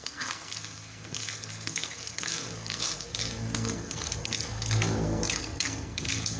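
Snail shells clattering and scraping against a metal wok as they are stirred with a spatula: irregular sharp clicks and rattles over a low steady hum.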